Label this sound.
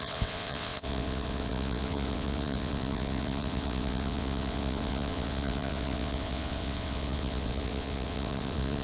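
truck engine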